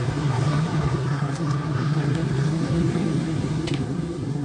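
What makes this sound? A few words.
engine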